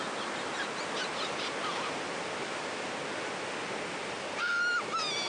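Ocean surf from a large hurricane swell breaking and washing up a sandy beach, a steady wash of noise. Near the end a loud, high-pitched cry is held for about half a second, followed by a shorter one.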